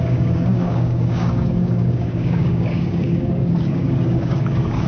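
Steady low drone of an engine running at constant speed, with wind and sea noise and a few faint light clicks.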